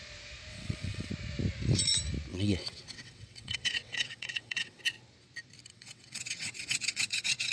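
A steel blade scraping caked mud and sand off a Yanmar B8 engine's gasket face in repeated strokes. The first few seconds are heavier, duller rubbing. Then come lighter, quicker scrapes with a couple of sharp clicks.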